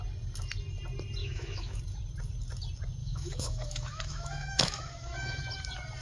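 A rooster crowing once: one long arched call beginning a little past halfway, over a steady low rumble. A single sharp knock comes just as the crow starts.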